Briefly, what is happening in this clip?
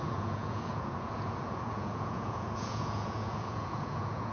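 Automatic car wash running: blue cloth brush strips sweeping over a foam-covered car, over a steady low rumble of the wash machinery.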